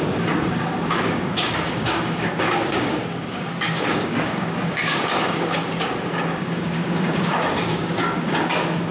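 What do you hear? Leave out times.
High-reach demolition excavator's diesel engine running under load with a steady drone, while its demolition jaws crush and tear the sheet-steel silo wall in irregular metallic crunches, creaks and clanks.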